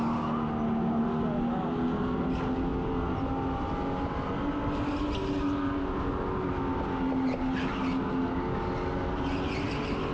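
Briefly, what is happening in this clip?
Electric go-kart running at speed, heard from onboard: its motor whine rises and falls with speed through the corners, with short tyre squeals as the kart slides.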